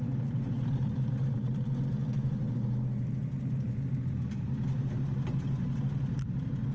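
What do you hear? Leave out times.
Under-floor running noise of a diesel railcar in motion: a loud, steady low drone from the engine and running gear, mixed with wheels rolling on the rails and scattered sharp clicks.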